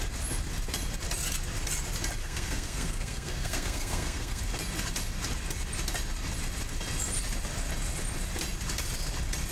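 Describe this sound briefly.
Covered hopper cars of a freight train rolling past close by: a steady rumble of steel wheels on rail, with frequent clicks as the wheels cross rail joints.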